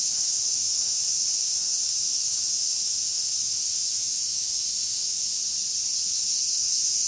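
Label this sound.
insects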